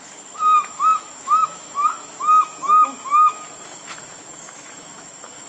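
An animal calling: a series of about eight short, arched, whistled notes, two to three a second, that stops after about three seconds.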